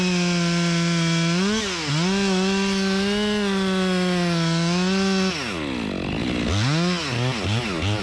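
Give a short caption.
Two-stroke chainsaw cutting wood, its throttle opened and released again and again.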